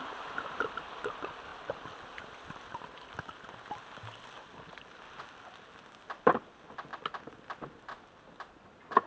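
Pork and onions sizzling softly in an iron wok over a wood fire, with scattered sharp clicks and knocks, the loudest about six and a half and nine seconds in.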